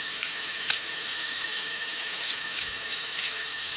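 A steady hiss throughout, with a few faint clicks and snaps as the skin of a green plantain is pulled off by hand.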